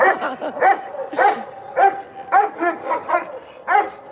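A chained Bully Kutta barking repeatedly and aggressively, about two barks a second, at a stranger in front of it.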